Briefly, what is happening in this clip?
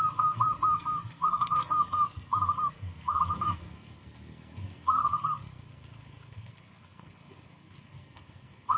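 Zebra dove (perkutut) cooing.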